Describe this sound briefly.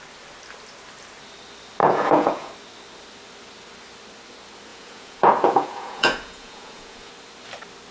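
Food-prep handling sounds.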